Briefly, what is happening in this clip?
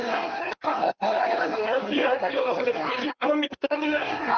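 Many men's voices talking over one another in a crowded room. The sound cuts out completely for a moment several times.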